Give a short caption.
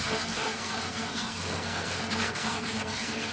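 Cloth rag rubbing back and forth over the wooden lid of an antique cedar chest, wiping alcohol across an old shellac finish that it softens and dissolves.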